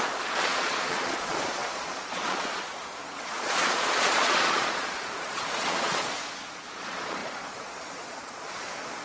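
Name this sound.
sea waves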